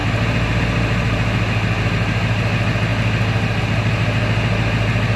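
Ford 7.3 Powerstroke V8 turbodiesel idling steadily, heard from inside the cab, running on the tuner's stock idle setting.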